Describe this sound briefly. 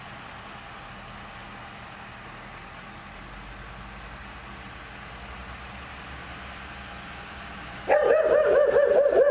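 New Holland T4 tractor engine running steadily as the tractor drives across the field, growing a little louder as it nears.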